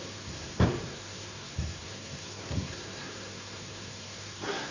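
Slow footsteps on a carpeted stage platform: about four soft thumps roughly a second apart, over a faint steady electrical hum.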